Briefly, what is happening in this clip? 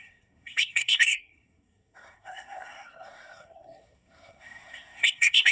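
Red-whiskered bulbul singing.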